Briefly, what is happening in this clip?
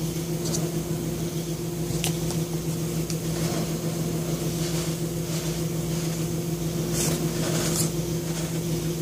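A steady low electrical hum, with faint, scattered rustles and soft clicks of hands handling modelling dough and small plastic Play-Doh tubs.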